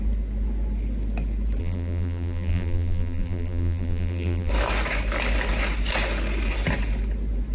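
Soft rustling and crinkling as lettuce leaves and food are handled by hand, with a few light clicks, over a steady low hum. The rustling grows louder about halfway through.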